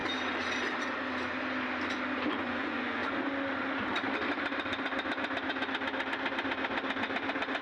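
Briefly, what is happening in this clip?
Hyundai 215L crawler excavator's diesel engine running steadily under load while the boom and bucket work a rock face.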